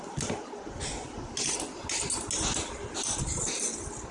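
Metal fork clinking and scraping against a steel plate while gathering noodles: one sharp clink about half a second in, then a cluster of clinks and scrapes through the middle and one more near the end.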